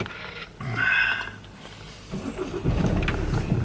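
Low rumble inside a moving car, swelling louder in the second half, with a brief hummed voice sound about a second in.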